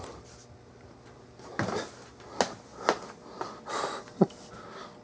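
Breathing and sniffing close to the microphone, with about four sharp clicks and knocks from handling the plastic turn signal switch parts on the wooden bench.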